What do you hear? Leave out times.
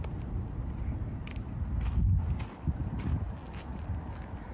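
Street sounds heard while walking: a steady low wind rumble on the microphone.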